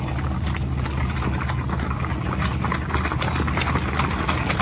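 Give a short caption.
Hoofbeats of a herd of horses on a wet dirt road, growing louder as the herd approaches. A steady low engine hum runs underneath.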